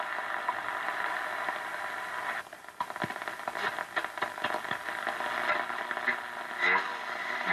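Hiss and crackling static from a Hallicrafters S-38 shortwave receiver's speaker as it is tuned across a shortwave band, with no station coming through. The hiss dips briefly about three seconds in, and sharper crackles pop near the end.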